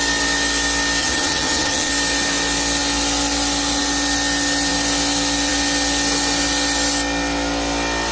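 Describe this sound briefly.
Gravity-feed air spray gun spraying primer.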